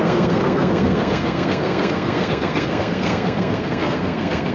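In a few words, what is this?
steam locomotive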